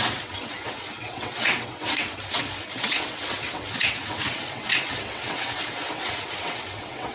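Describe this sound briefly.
Kitchen knife slicing a red onion on a wooden cutting board: irregular sharp taps of the blade on the board and the crunch of the onion, over a steady hiss.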